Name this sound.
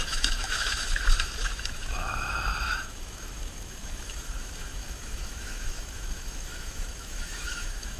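fish splashing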